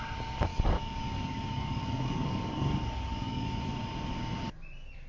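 Outdoor street and traffic noise, a steady low rumble with a continuous high-pitched tone running through it. A sharp thump about half a second in is the loudest sound. The sound cuts off suddenly about a second before the end.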